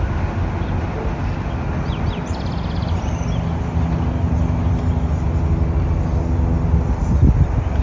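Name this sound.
ambient noise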